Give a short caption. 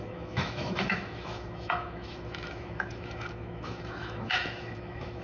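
Glass measuring cup clinking and tapping against a metal saucepan as corn syrup is poured from it.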